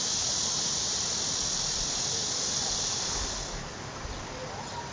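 Outdoor ambience with a steady high hiss that stops about three and a half seconds in, leaving a quieter low background.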